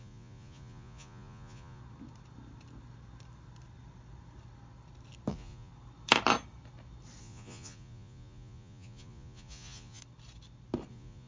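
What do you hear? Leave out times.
Scattered small clicks and taps of metal forceps and insect pins being handled over a foam pinning board.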